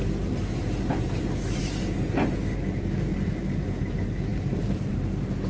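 Vehicle engine and road noise heard from inside the cab while driving, a steady low hum, with two light clicks about one and two and a half seconds in.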